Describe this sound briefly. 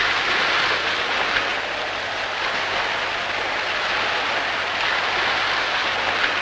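Sea water washing around a small rowboat: a steady rushing noise with a faint low hum underneath.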